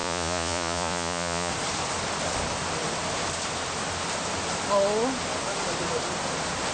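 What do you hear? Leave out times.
Rain falling steadily, a constant even hiss.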